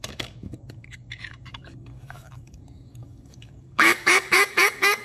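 A J-frame single-reed duck call is blown in a quick, loud run of about eight quacks near the end, a test blow after the reed has been trimmed shorter; the call is now sounding close to tuned. Before it come a few faint snips of scissors cutting the reed.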